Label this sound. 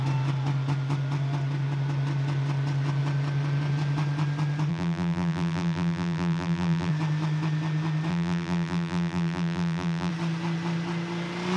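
tractor engine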